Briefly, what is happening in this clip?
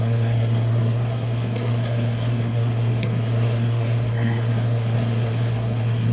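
Steady low electrical hum with a few faint ticks.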